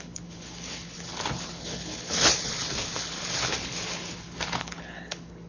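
Rustling and crinkling of a shopping bag and packaged items being rummaged through, in short irregular bursts, the loudest about halfway through.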